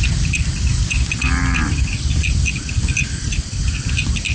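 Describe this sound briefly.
Insects chirping in a fast, regular pulse that runs on without a break, with a steady high whine above it and a low rumble underneath.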